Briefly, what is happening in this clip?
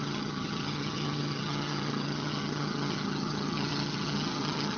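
Engine of a Vari two-wheel walk-behind tractor running steadily under load as it pulls an AKY 356 tine cultivator through loose soil.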